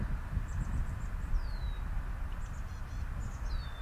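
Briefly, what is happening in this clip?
Small birds chirping.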